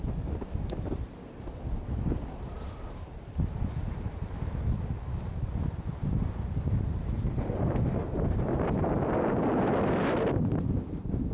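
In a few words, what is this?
wind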